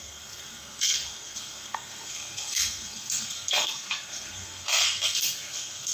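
A handful of sharp plastic clicks and taps from handling the opened casing parts of an Airtel TV remote, spaced irregularly, the loudest about five seconds in.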